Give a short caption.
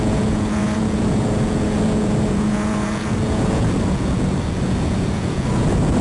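Airflow rushing over a wing-mounted camera on an electric RC plane in flight.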